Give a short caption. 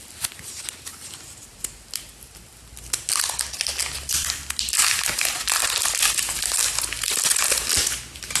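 Thin plastic bag crinkling and tearing by hand in several bursts as blocks of soft clay are unwrapped.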